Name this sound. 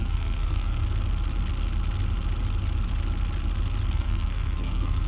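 street traffic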